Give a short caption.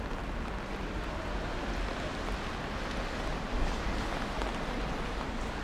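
Steady rain, with a constant low rumble underneath and scattered light ticks.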